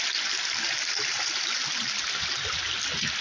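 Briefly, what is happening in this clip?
Snowmelt water running and trickling steadily along a thawing dirt road.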